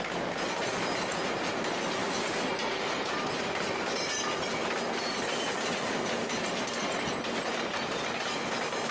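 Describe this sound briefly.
GO Transit bilevel passenger coaches rolling slowly past, their steel wheels clattering steadily over rail joints and switches, with a faint high wheel squeal now and then.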